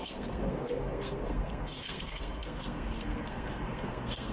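Light clicks, taps and scrapes of an exit-sign light box's aluminium frame and plastic panel being handled and fitted together by hand, with a sharper click about two seconds in and another near the end.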